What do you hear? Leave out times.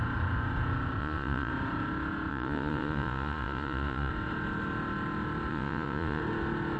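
Oliver farm tractor's diesel engine running steadily under power as the tractor drives through snow, with a steady whine over the engine note.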